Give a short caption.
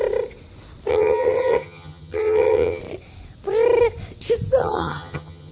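A child's voice imitating a car engine.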